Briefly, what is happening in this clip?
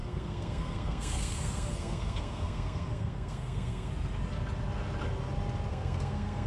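Wheeled excavator's diesel engine running steadily, with a whine that shifts in pitch.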